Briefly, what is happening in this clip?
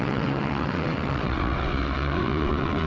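A pack of motocross bikes racing at full throttle, their engines blending into one dense drone.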